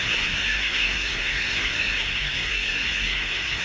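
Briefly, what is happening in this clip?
Wind rushing over the microphone with a steady low drone from a Vespa GTS 250 scooter's single-cylinder four-stroke engine, ridden at speed.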